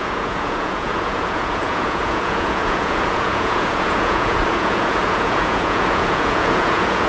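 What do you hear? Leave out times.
Mercedes-Benz car driving.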